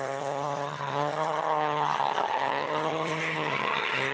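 A drift car's engine revving through a slide, its pitch sagging and then climbing again, with tyre squeal growing louder in the second half as the tyres break loose.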